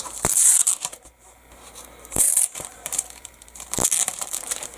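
Clear self-closing plastic decal bag being handled: three short, sharp rustles about a second and a half apart, the bag's film and adhesive flap tearing and crinkling.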